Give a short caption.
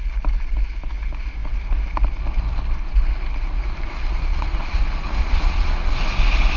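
Mountain bike descending a dirt trail at speed: wind buffeting the action camera's microphone over the rattle and tyre noise of the bike.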